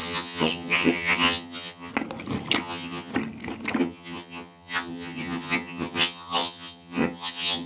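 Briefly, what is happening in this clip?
Close-miked biting and chewing of crispy-edged grilled Iberico bellota pork French rack: a dense, irregular run of crisp crunches and crackles as the seared crust and fat are bitten and chewed.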